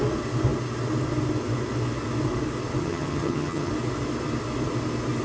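80% gas furnace running with its burners just lit: a steady hum from the draft inducer motor under the rumble of the gas flames. One short click about half a second in.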